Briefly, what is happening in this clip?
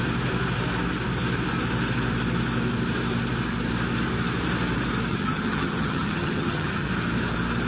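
The engine and machinery of a 1991 Sampo-Rosenlew 130 combine harvester running steadily.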